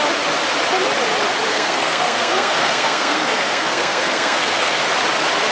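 Steady rush of running water in a polar bear pool, with faint voices of onlookers behind it.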